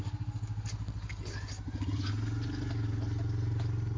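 A small engine running steadily with a fast, even pulse, louder from about two seconds in. Faint clicks of chewing are heard over it.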